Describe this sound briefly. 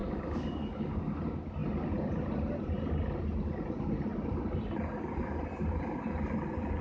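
A vehicle engine running steadily, a low rumble heard from inside the vehicle's cabin.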